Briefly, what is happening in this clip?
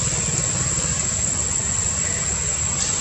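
Forest ambience: a steady high-pitched insect drone over a low rumble.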